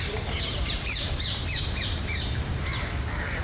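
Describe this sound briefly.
Birds chirping in many quick, short, falling calls, with crows cawing now and then, over a steady low background rumble.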